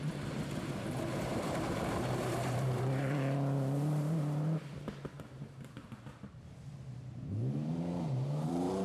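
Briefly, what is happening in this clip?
Rally cars at full throttle on a dirt forest stage.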